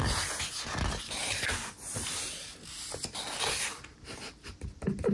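Pages of a photobook being turned and pressed flat by hand: soft paper rustling and brushing, with a few light knocks of the page landing.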